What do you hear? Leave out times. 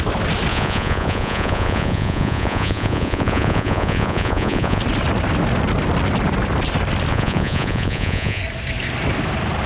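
Sodi RT8 rental kart's 390cc four-stroke single-cylinder engine running hard at close range on a lap.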